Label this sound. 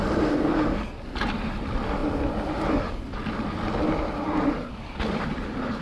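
mountain bike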